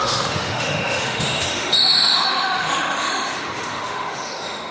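Basketball game sounds in a gym: a ball bouncing and shoes on the court, with background voices and a short high-pitched squeal about two seconds in.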